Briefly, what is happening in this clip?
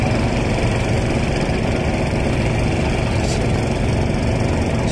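An engine running steadily in the background, a low, even hum.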